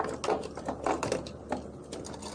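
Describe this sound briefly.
Plastic clicks and knocks of hands working the contactors and wiring of an electrical panel, over a steady low hum. A multimeter's continuity tester gives a few short high beeps.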